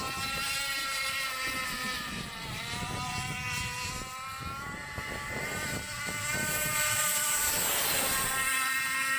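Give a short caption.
Radio-controlled speedboat running at speed across a lake. Its motor makes a buzzing whine that slides up and down in pitch several times as the boat runs past and turns.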